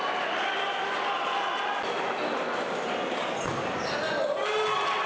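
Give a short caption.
Spectators' voices and shouting echoing around an indoor sports hall, with the thuds of a futsal ball being kicked and bouncing on the court.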